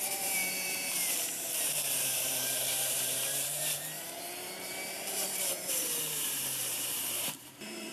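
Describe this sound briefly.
Electric juicer running as cucumbers are pushed through it. The motor's pitch sags and recovers under each push, and it grinds on the pulp.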